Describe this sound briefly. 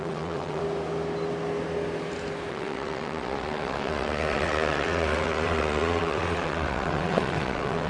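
A motor engine running steadily as it passes.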